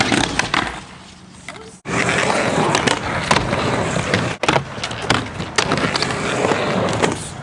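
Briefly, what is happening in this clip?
Skateboard wheels rolling on ramps, broken by repeated sharp clacks and knocks of the board hitting the ramp. The sound breaks off and restarts at several cuts between clips.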